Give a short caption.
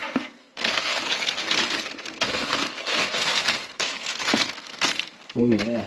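Cardboard packaging and tissue paper rustling and crinkling as a shoebox is pulled from a cardboard mailer and opened, and a new running shoe is lifted out of its paper wrapping.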